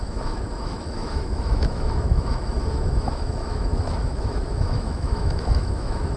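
Wind buffeting the microphone of a bike-mounted action camera while riding, a steady low rumble with tyre and road noise mixed in. A faint steady high-pitched tone runs above it.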